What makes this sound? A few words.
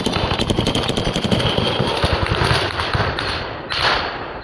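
machine gun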